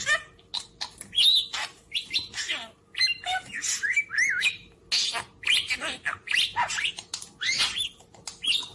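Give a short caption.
Talking budgerigar chattering and warbling without a break: rapid chirps, clicks and scratchy squawks, with mimicked Japanese words such as "wan" and "mukashi" mixed in.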